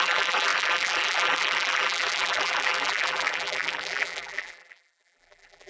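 Large theatre audience applauding, the applause thinning out and dying away about four seconds in.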